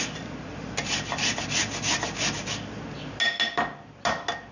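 Onion being grated on a microplane, steady rasping strokes about three a second. About three and a half seconds in come several sharp ringing taps as the metal grater knocks against the rim of the glass bowl.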